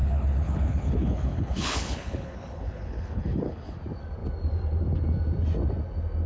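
Diesel freight locomotive running at low throttle as it shoves its train slowly, with a steady low engine rumble. Thin high wheel squeal slowly falls in pitch, and a brief hissing burst comes about one and a half seconds in.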